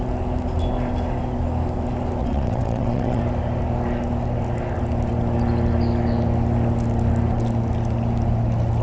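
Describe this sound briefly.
A steady low motor hum whose pitch never changes, over an even rushing noise.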